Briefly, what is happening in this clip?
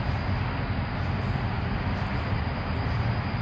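Steady low rumble of background noise, even throughout with no distinct events.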